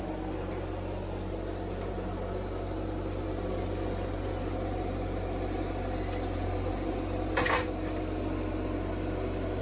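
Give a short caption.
Bobcat T300 compact track loader's diesel engine running steadily.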